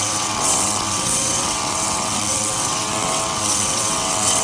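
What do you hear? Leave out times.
Engine-powered brush cutter running as it cuts tall grass, its engine note wavering up and down as the cutting head meets and clears the grass.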